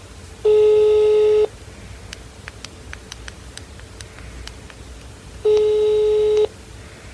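Telephone ringback tone from a smartphone's loudspeaker: a steady beep about a second long, heard twice, five seconds apart. An outgoing call is ringing and has not yet been answered.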